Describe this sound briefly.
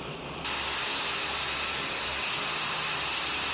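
Jet engines idling on a flight line.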